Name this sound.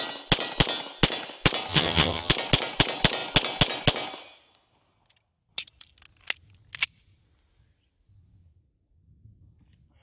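pistol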